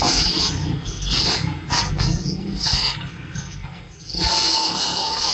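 Wooden rolling pin rolling out naan dough on a marble counter, in a run of uneven strokes with a longer unbroken roll starting near the end.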